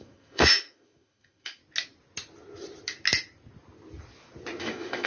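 Walther P88 Compact blank pistol's zinc slide snapping shut with a sharp metallic clack about half a second in, then several lighter clicks and knocks as the pistol is handled.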